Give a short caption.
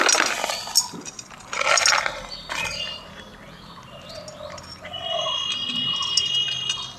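A cat eating from a small metal bowl.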